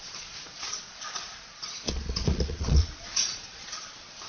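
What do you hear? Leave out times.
A few clattering knocks.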